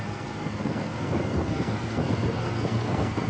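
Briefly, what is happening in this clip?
Vehicle engine running steadily under way, with road and wind noise.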